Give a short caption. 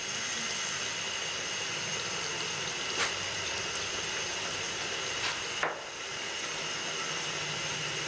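Steel ladle stirring and scraping a frying tomato and green-chili masala in an aluminium pot.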